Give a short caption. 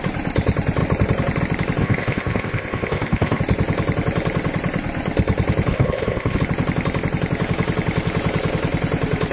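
Small engine running steadily with an even, rapid chugging, typical of the engine-driven pump that dewaters a pond.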